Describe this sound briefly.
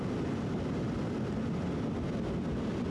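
Steady road noise from a moving car, a low, even rumble of tyres and engine that holds the same level throughout.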